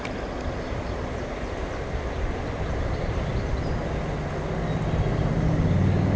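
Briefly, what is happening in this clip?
Steady low rumble of distant traffic.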